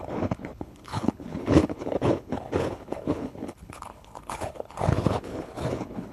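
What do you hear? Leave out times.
Close-up biting and chewing of snowflake ice: many quick, irregular crunches.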